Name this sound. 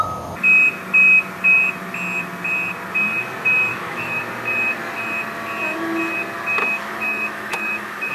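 reversing alarm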